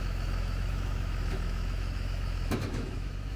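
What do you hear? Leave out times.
Tractor and pickup engines running steadily under load as the stuck service truck is towed out on a chain.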